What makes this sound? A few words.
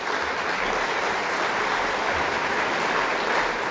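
applause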